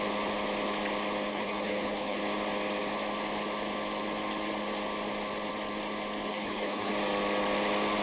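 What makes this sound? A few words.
drone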